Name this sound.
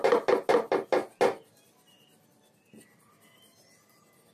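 rolling pin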